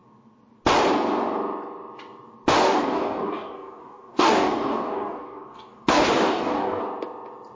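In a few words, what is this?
gunshot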